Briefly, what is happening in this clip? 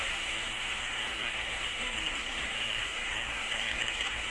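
Steady hiss of background noise with a low hum underneath, unchanging and with no distinct events.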